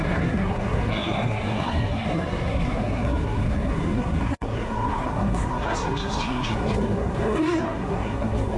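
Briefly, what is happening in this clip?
Interior running noise of a Meitetsu 2200 series electric train: a steady rumble from the wheels and running gear, with scattered clicks.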